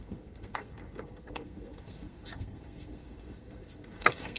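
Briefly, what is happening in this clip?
Cockatiel pecking at food in its dish.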